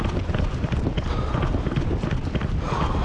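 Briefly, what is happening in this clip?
Running footfalls on asphalt, a rapid rhythm of knocks with the moving camera jolting at each stride, over a constant low rumble.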